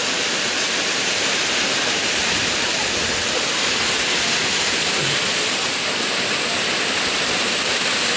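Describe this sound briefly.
Heavy typhoon rain with runoff water rushing across the ground in a steady, even hiss.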